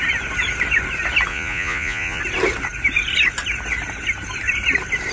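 A flock of young broiler chicks cheeping, many short high peeps overlapping without a break.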